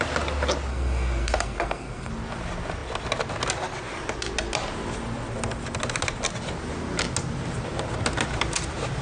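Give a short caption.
Irregular small clicks and taps of a screwdriver and screws on a laptop's plastic bottom case as its screws are taken out and handled.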